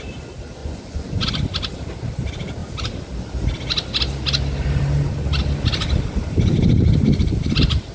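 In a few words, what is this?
bulbul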